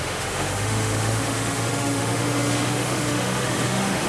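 Truck engine running steadily with a low hum as the vehicle drives off.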